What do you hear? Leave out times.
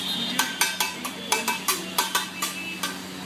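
Flat metal spatula blades beating on an iron griddle as food is chopped on it.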